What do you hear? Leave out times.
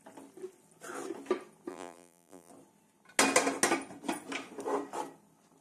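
Steel spoon scraping and clinking against a metal kadai while stirring a thick masala curry. The strokes come irregularly.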